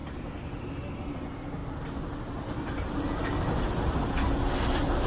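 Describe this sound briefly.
Runaway Mine Train, an Arrow Development mine train roller coaster, climbing its chain lift: a steady rumble and rattle of the lift chain and train with a faint hum.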